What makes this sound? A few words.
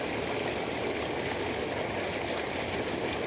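slurry pipe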